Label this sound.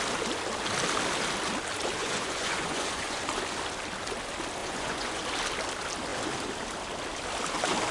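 lake water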